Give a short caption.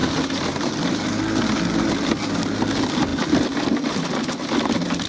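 Battery-powered cordless lawn mower running steadily, its electric motor humming and its blade cutting dry grass and weeds, with scattered ticks from debris.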